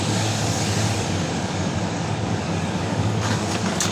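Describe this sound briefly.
Supermarket ambience: the steady low hum of refrigerated display cases.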